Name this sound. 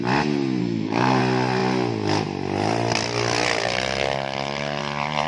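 dirt bike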